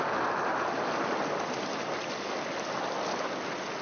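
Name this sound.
wind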